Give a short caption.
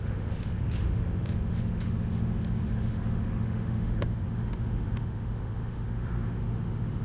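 Compressor running with a steady, low, pitched hum, with a few light clicks over it.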